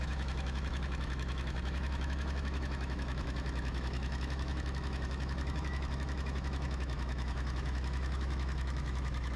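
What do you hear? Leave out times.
Diesel engine of a 1956 Caterpillar D6 9U crawler dozer running steadily and loud as the dozer crawls and pushes through brush.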